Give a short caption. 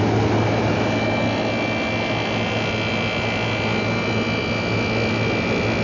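Carrier International Series 27,500 BTU window air conditioner running.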